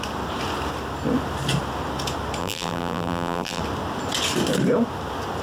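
Adhesive tape being pulled from the roll and torn, in a series of short crisp rips, with light handling knocks as a foam pommel cone is taped onto a boffer core.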